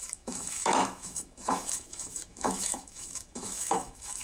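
Wet squelching of a hand mixing minced chicken paste with spices, lemon juice and oil in a bowl, a squelch about once a second, the loudest about a second in.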